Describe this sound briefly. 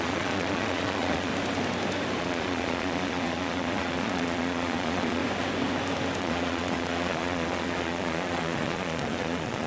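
Motorcycle engine and wind noise at cruising speed, heard from the rider's own bike.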